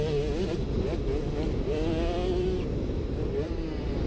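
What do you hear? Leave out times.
A motocross bike's engine heard from the bike's onboard camera, its pitch repeatedly climbing and dropping back as the rider accelerates and shifts around a dirt track. A steady low rumble of wind and track noise sits under it.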